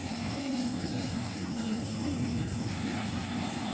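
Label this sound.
motor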